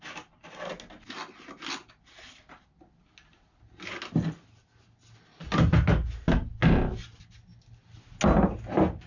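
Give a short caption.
Knocks and rubs of plywood and tools being handled.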